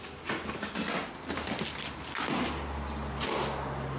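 A cardboard box being handled and its packing tape picked at and pulled open: a string of short scrapes and crackles, over a low steady hum.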